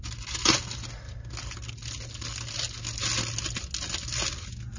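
Clear plastic cellophane packaging crinkling and rustling as it is handled, with a sharper crackle a little under a second in.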